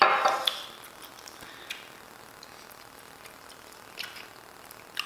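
Close-up eating sounds: a loud, wet slurp about a quarter of a second in, then a few scattered soft smacking clicks of chewing and biting into a burrito.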